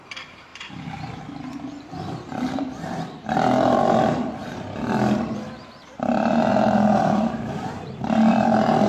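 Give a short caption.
Lions growling in a fight between lionesses and a male.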